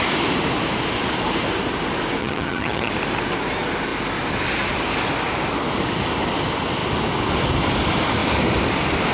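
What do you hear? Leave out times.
Ocean surf breaking and washing onto a beach: a steady rushing roar that swells a little now and then, with wind buffeting the microphone.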